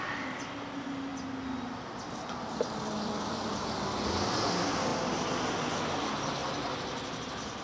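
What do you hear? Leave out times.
Stiff plastic brush scrubbing soapy water over a motorcycle tyre and wheel rim, with short spritzes from a trigger spray bottle now and then: a soap-bubble leak check of the newly fitted tyre.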